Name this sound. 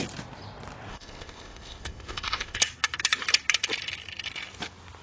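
impacts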